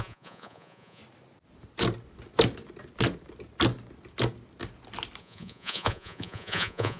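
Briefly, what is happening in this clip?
Hands kneading and pressing a glossy slime, making sticky clicks and pops as trapped air bursts.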